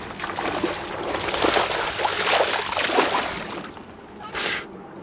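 Hooked bass thrashing and splashing at the water's surface as it is fought to the boat. The splashing is loudest in the middle and ends with a brief splash near the end as the fish jumps.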